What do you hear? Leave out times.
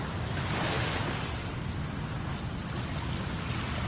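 Small waves breaking and washing up a sandy beach.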